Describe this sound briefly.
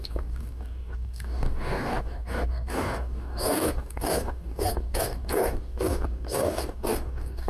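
Close-up eating sounds of a bowl of noodles with spicy and sour chicken offal: wet chewing with crunches, and noodles being slurped.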